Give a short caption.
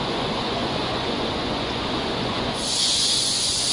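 Steady rushing noise of aquarium water circulation.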